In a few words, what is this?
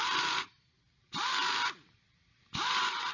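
impact wrench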